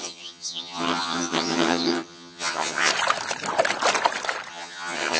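Muddy, soapy water in a plastic tub splashing and sloshing irregularly as a plastic toy train is washed in it by hand. A race car's engine sound cuts off abruptly at the very start.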